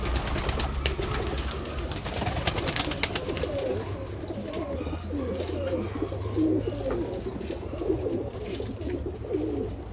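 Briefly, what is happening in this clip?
Domestic pigeons cooing continually, low wavering coos with scattered clicks.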